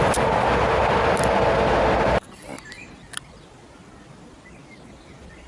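Passenger train running on the tracks, a steady loud rolling noise of wheels on rail with a few sharp clicks, cut off abruptly about two and a half seconds in. After that comes quiet open-air ambience with faint bird chirps and a single click.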